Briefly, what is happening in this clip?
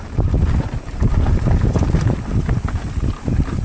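Wind buffeting a riding camera's microphone, mixed with the mountain bike's tyres and frame rattling over a dirt downhill trail in many small knocks.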